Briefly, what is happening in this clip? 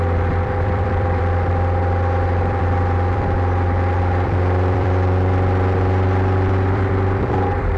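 Audi S3 8L's decatted 1.8-litre turbocharged four-cylinder (1.8T) running at steady revs, a loud, even exhaust drone under way.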